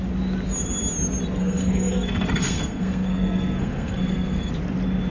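Steady, distant jet rumble of a C-17 Globemaster III's four Pratt & Whitney F117 turbofan engines in flight, with a low steady hum.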